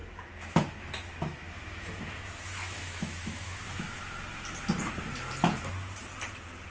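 A spoon clinking a few times against a steel bowl as pakora batter is stirred, over the steady hiss of oil sizzling as spinach-leaf pakoras deep-fry in a kadhai.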